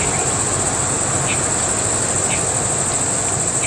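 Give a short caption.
Steady high-pitched drone of insects.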